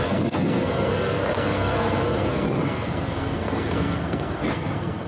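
Motorcycle engine running steadily at low revs, with a few short clicks over it.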